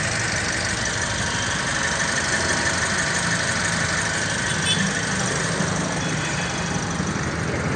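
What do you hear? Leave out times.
Toyota Sienta 1.5-litre four-cylinder petrol engine idling steadily with the hood open, just after being started.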